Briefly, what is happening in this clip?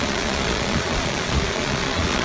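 Steady rush of a waterfall, with wind buffeting the microphone.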